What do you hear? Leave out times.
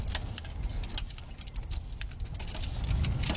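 Tree jack being pumped by hand to tip a dead cottonwood over its saw cut, giving scattered sharp metallic clicks, over a steady low rumble.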